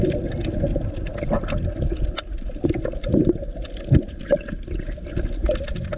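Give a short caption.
Underwater sound picked up by a submerged camera: a muffled, low rush of moving water, with frequent small clicks and crackles throughout.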